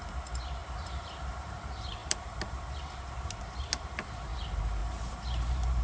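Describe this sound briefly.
Scattered sharp clicks, about eight, of buttons being pressed on a Pyle in-dash car radio's faceplate, over a steady low hum.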